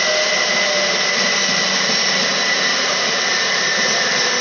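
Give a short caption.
Thameslink Class 377 Electrostar electric multiple unit running through the platform: a steady rolling rush with a high electric whine and a lower whine slowly falling in pitch as the train slows to arrive.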